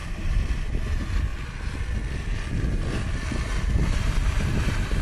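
A blender on a pedal-powered smoothie bike, spun by the rider's pedalling, running steadily as it blends fruit, a little louder from about halfway through.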